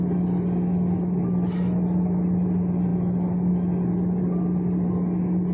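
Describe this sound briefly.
Steady machine hum: a constant low drone with a hiss above it, unchanging throughout.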